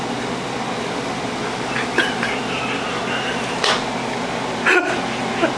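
Steady mechanical hum of a household appliance in a quiet room, broken by a few brief sharp sounds, the loudest about four and a half seconds in.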